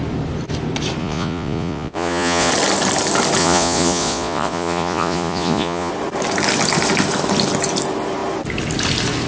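A bottle cap twisted open with faint plastic clicks, then, from about one and a half seconds in, liquid cleaner poured steadily from a plastic bottle onto large sponges in a plastic tub, splashing and fizzing as it foams. It quietens near the end as a soaked, foamy sponge is squeezed.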